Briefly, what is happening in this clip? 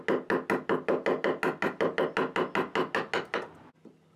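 Wooden mallet tapping a wood chisel rapidly, inletting the barrel channel into a walnut gunstock.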